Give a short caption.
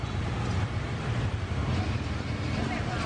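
Steady street traffic noise from passing motor vehicles, a continuous low rumble, with people talking in the background.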